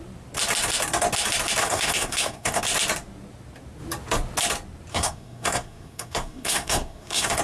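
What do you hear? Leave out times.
1949 Moskva Model 2 manual typewriter being typed on: fast runs of key and typebar clacks broken by short pauses.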